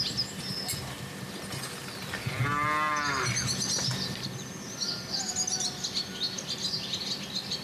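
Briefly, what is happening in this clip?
Small birds chirping throughout.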